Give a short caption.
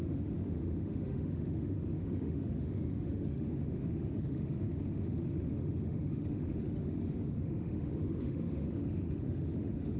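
Steady, loud roar of an Airbus A320's jet engines and airflow, heard from inside the passenger cabin during the climb after takeoff.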